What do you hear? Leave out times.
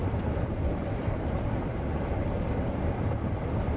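Volvo B450R double-deck coach underway: steady engine and road noise heavy in the low end.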